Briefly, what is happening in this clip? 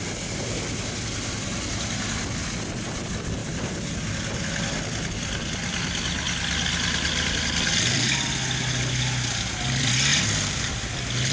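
1955 Chevrolet Bel Air's 265 cubic-inch small-block V8 running at a steady idle.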